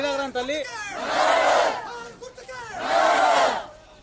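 A crowd shouting a slogan in unison, call and response. A single man's voice calls out, and the crowd answers with a loud shout, twice, about two seconds apart. The second shout cuts off just before the end.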